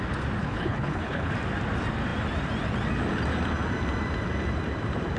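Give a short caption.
Steady city street noise of traffic passing.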